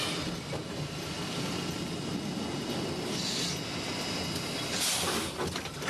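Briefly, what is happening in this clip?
Sawmill head rig at work, heard from inside the sawyer's booth.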